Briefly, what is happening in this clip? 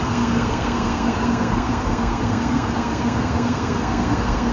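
Steady electrical hum of an N700-series Shinkansen standing at the platform.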